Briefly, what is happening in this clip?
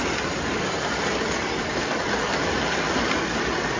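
O-gauge three-rail model train running on metal track: an MTH Rail King Hudson locomotive pulling passenger cars.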